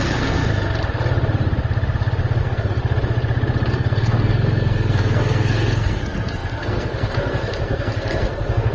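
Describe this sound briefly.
Motorcycle engine running steadily under way, with light rattling over a rough road.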